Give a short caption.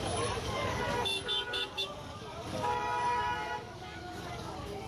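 Chatter of a crowd of people.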